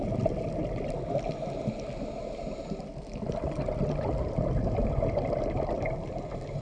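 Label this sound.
scuba bubbles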